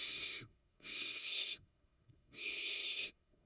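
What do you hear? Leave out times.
Barn owl nestling giving its harsh, hissing begging screech.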